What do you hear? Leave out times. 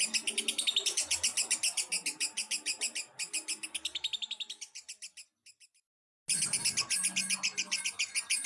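Lovebird giving its long 'ngekek' chatter.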